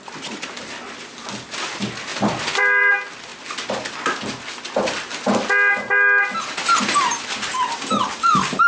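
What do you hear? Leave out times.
Five-week-old Boerboel puppies playing on newspaper: rustling paper and scrabbling paws.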